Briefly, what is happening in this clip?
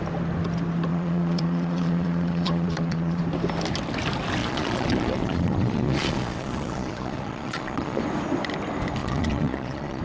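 Handling noise aboard a sit-on-top fishing kayak, with water lapping on the hull and wind: scattered knocks and rustles.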